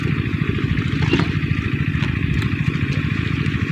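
Small engine of an irrigation water pump set running steadily, with a fast, even beat.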